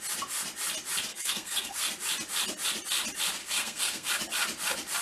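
Manual foot-operated air-mattress pump, rigged with its outlet moved onto its inlet so that it sucks, worked quickly by foot: rhythmic airy whooshes at about four a second. It is drawing a vacuum that pulls water through filter paper into the filter jar.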